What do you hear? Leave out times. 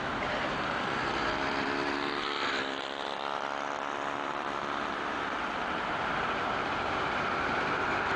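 Urban road traffic: a steady bed of car and bus noise.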